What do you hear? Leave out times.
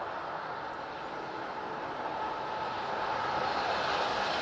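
BNSF intermodal train led by diesel locomotive 6252 approaching and passing, its engines growing louder.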